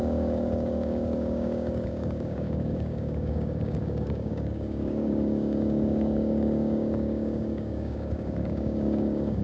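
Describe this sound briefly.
Motorcycle engine and exhaust heard from the rider's seat while riding. The engine note climbs and drops several times, with sharp dips between climbs as the rider changes gear and eases the throttle.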